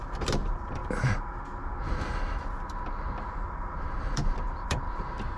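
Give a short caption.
Dashboard toggle switches on a 1968 Chevelle clicking as they are flipped, several separate sharp clicks, over a steady hum.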